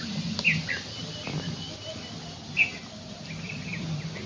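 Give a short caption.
Birds chirping in short calls, with one longer whistled note early on, over a faint hiss and wet squelching from hands mixing chicken legs in beer that is foaming after salt was added.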